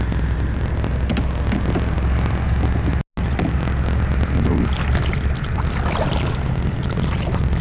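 Kayak sitting on calm water: a steady low rumble with a few light knocks and faint water sounds against the hull. The sound drops out for an instant about halfway through.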